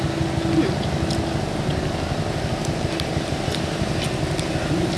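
Steady low rumble and hum of outdoor background noise, with a faint steady tone in the first couple of seconds and a few scattered soft clicks.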